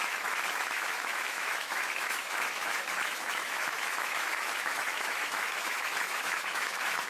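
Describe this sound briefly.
Audience applauding steadily, a dense, even clapping that holds throughout.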